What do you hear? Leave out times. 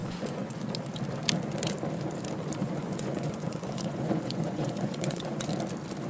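Wood fire burning in a fireplace: a steady low rush of flame with irregular crackles and sharp pops, a few of them louder than the rest.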